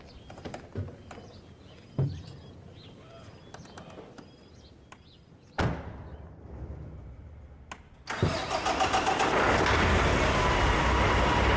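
Kenworth W990 big-rig diesel engine starting up suddenly about two-thirds of the way in and then running steadily and loud. Before that there are only a few faint knocks and a thud about halfway.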